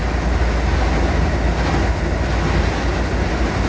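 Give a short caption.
Kotoden Kotohira Line electric train running along the track, a steady rumble of wheels and running gear heard from inside the front of the car.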